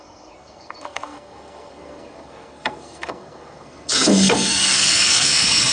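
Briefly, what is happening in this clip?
High-pressure jet from a handheld spray wand.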